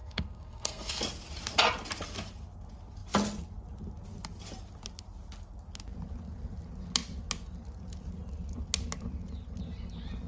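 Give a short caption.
Kindling fire crackling in a cast-iron potbelly stove: irregular sharp pops and snaps over a low steady rumble.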